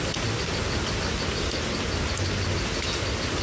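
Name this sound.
ambient noise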